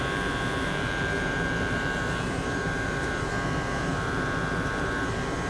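Electric dog grooming clippers running with a steady buzz as the blade is worked through the fur.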